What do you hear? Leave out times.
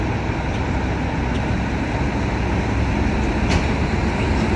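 Diesel engine of a Mack MRU front-loader garbage truck running as the truck drives closer, a steady low rumble that slowly grows louder.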